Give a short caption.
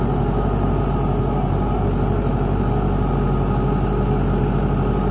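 Farm tractor engine running steadily while the tractor drives.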